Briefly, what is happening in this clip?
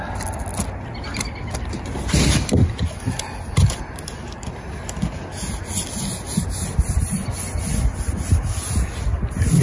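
Hands rubbing and pressing black seam tape down onto a rubber roof membrane, a steady scuffing.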